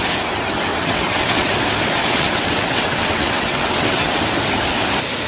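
Rushing water of a waterfall, a loud steady rush that starts abruptly and eases slightly near the end.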